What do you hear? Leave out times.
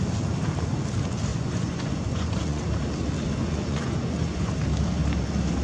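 Steady wind noise rumbling on the microphone outdoors, with a few faint clicks.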